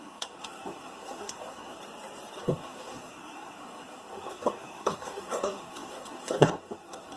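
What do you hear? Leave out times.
Scattered clicks and knocks of hard plastic being handled: a stock truck fog light and its plastic mounting bracket, worked by hand as the bracket's clip mounts are pressed in to release the light.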